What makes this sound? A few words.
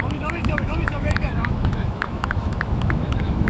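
wind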